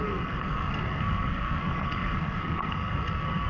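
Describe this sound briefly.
Muffled underwater ambience of a river, picked up by a GoPro Hero 10 inside its waterproof housing.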